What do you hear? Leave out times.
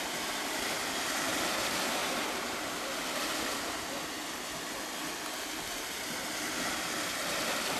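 Small sea waves washing and lapping at the water's edge.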